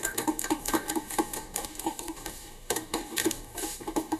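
Wire balloon whisk beating egg whites in a small ceramic bowl: the wires click quickly and evenly against the bowl, about five times a second.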